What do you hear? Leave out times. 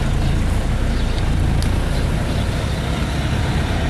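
Steady low rumble of a car's engine and tyres heard from inside the cabin while driving slowly.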